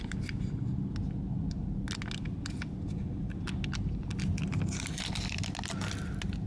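Foil lid of a plastic ketchup dip pot being picked at and peeled back by fingers, making crackling, tearing clicks in irregular clusters. A steady low car-cabin rumble runs underneath.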